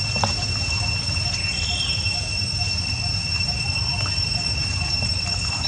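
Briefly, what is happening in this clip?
Steady high-pitched insect drone.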